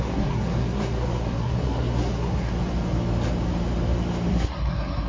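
Light single-engine propeller aircraft's piston engine and propeller droning steadily, heard from inside the cockpit during the landing approach.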